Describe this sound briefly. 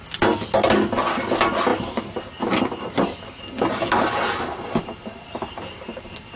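Handling noise from setting up test gear: rustling and scattered clicks.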